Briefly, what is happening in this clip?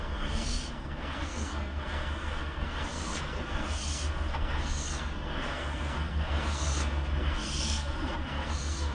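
Preserved JNR Class 9600 steam locomotive 49671, driven by compressed air, moving forward at walking pace: a hiss of air as it gets under way and a steady low rumble.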